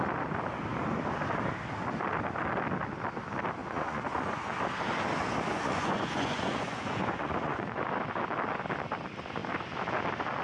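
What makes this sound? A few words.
airplane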